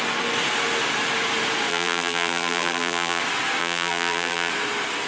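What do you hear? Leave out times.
Airbus H145 rescue helicopter's twin turbine engines and rotor winding down on the ground after landing: a steady turbine whine and rotor sound whose tones slowly fall in pitch.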